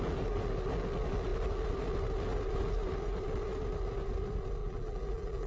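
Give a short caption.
Falcon 9's nine Merlin 1D first-stage engines firing at full thrust just after liftoff: a loud, steady rushing rumble that holds even throughout.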